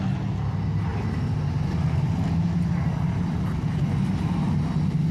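Engines of a pack of short-track racing trucks running together as the field goes by, a loud steady drone.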